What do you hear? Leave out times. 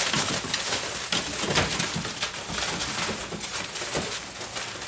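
Young Doberman puppies play-growling and yipping as they tussle, over a constant rustle and scratching of paws scrambling through wood shavings.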